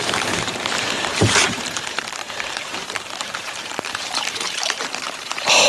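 Water sloshing and dripping as a mountain goat carcass is hauled through the lake against the side of a small boat, with light rain pattering on the water. There is a single knock about one and a half seconds in and a louder splash near the end.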